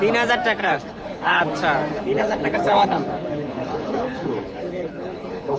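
Several people talking over one another in a busy market crowd.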